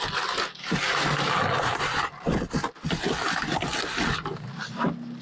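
Plastic packing wrap crinkling and rustling as it is handled and pulled away, in a dense irregular crackle that thins out near the end.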